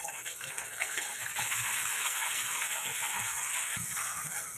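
Wet ground masala paste hitting hot oil in a kadhai and sizzling with a steady hiss that swells in the middle, while a spatula stirs it through the pan.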